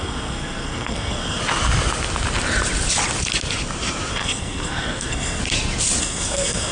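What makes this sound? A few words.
footsteps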